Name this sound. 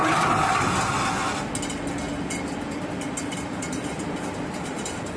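spinning machine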